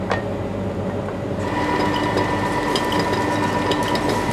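Supermarket checkout conveyor belt starting about one and a half seconds in and running with a steady motor whine, over a low store hum, with a few light clicks.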